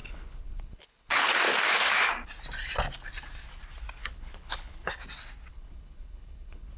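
Paper rustling and scratching, as sheets are handled between poems. One louder rustle lasts about a second, just after a brief dropout to dead silence, and small clicks and softer scratches follow.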